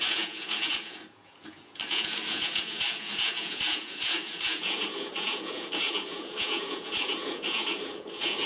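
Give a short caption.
Boring holes in a small wooden handle. Light scraping of a brace and auger bit comes first.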